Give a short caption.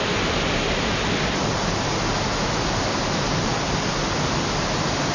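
Waterfall on a river swollen by heavy rain, a loud steady rush of falling water.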